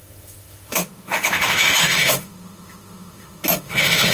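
Plane iron in a honing guide pushed along a sharpening stone to hone its bevel. Twice there is a click as the guide is set down, then about a second of steel scraping on the abrasive.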